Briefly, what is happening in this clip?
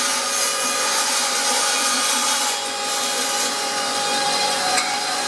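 Record Power BS300E band saw running steadily, its blade cutting a curve through a wooden board.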